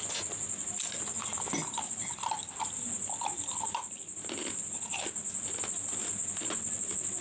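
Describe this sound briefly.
Ice cubes being crunched and chewed close to the microphone: a run of irregular crunches and cracks.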